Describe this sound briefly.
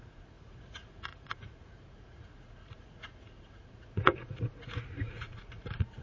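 Footsteps and handling knocks from a camera carried by someone walking on pavement.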